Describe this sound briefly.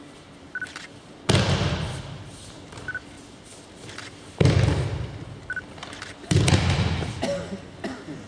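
Aikido throws: a partner's body slamming onto tatami mats in breakfalls, three heavy thuds.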